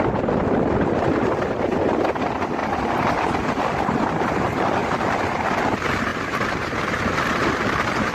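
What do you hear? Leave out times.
A moving express train's LHB coaches running at speed, heard from an open door: a steady rush of wind and wheel-on-rail noise.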